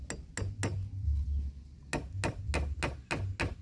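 Hammer driving a nail into scrap wood, each blow with a short metallic ring. A few light taps start the nail, then after a pause of about a second comes a steady run of harder blows, about three a second.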